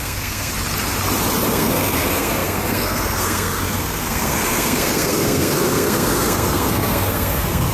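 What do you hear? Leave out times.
Small waves breaking and washing up a pebble shore.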